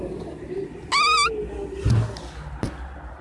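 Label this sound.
fart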